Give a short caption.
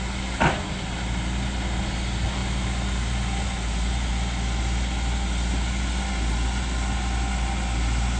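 SANY SY215C hydraulic excavator's diesel engine running steadily under load while it digs wet mud.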